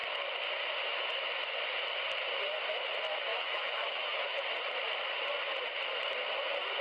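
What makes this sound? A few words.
CB radio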